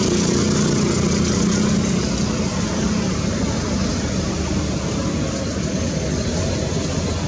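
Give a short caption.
Voices over a steady, low motor-like hum.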